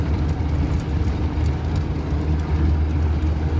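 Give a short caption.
Jeep engine running steadily as it drives over a rough, rocky dirt mountain track, heard from inside the cab as a continuous low drone, with a few faint rattles.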